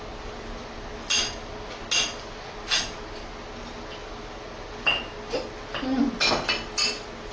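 Spoons clinking against ceramic bowls while eating: several short, sharp clinks with a brief bright ring, bunched together near the end.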